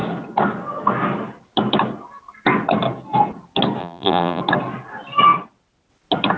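Computer mouse clicking and ticking in short rapid bursts, a dozen or so clusters, as edges are picked and the view is moved in the CAD program.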